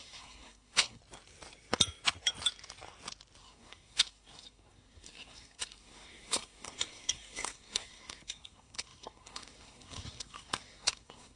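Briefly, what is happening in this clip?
Close-up crunching and chewing of a mouthful of sesame seeds: many small irregular crackles and sharp clicks. A ceramic spoon scrapes and knocks in a glass mug as seeds are scooped up.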